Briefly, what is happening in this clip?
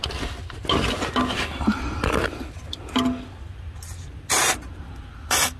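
Repeated short hisses of a WD-40 aerosol can spraying penetrating oil onto rusted bolts, mixed with hands and can rubbing and scraping against the metal. The oil is going on to loosen the rusted starter fittings.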